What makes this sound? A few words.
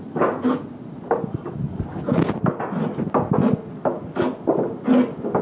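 cricket bat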